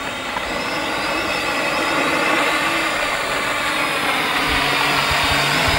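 Small Sky Hawkeye FPV quadcopter flying, its propellers and electric motors giving a steady high whine that grows gradually louder. Low rumbling bursts come in near the end.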